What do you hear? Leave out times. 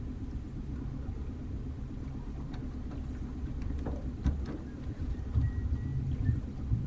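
Boat motor running steadily at low revs, a low rumble.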